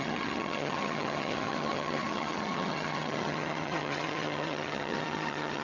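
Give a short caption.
A powerboat's engines running hard at speed, with water rushing and spraying off the hull.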